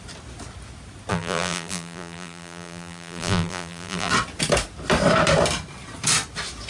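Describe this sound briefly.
Handling noises from a manual die-cutting machine and its clear acrylic cutting plates: scattered knocks and clacks as the machine is set down and the plates and paper are positioned, with the loudest, sharpest clack late on.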